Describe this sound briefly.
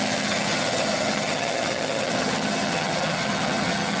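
London Midland Class 153 diesel railcar running into the station, wheels clicking and brakes squealing high as it slows.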